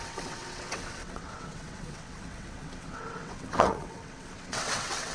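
Meat sizzling on a barbecue grill, a steady hiss over a low rumble, with one sharp clack about three and a half seconds in.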